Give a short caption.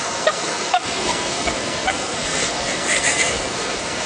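Surf washing onto a sandy beach, a steady rush.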